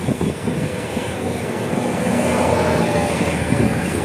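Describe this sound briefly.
Outdoor road ambience: motor traffic passing.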